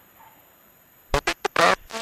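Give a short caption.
Learjet 75 business jet landing.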